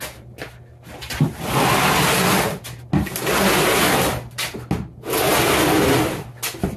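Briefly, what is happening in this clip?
Plastic storage bins and a cardboard box being moved by hand: a few knocks and bumps.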